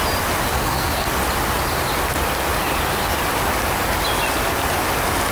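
Bernese mountain dog wading through shallow lake water, a steady splashing of its steps, over a low rumble with a few faint high bird chirps.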